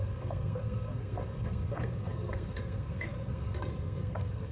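Wooden spoon stirring and scraping a shredded chicken and sweet corn filling in a nonstick frying pan, with scattered light knocks of the spoon on the pan, over a steady low hum. The filling is being dry-fried on low heat.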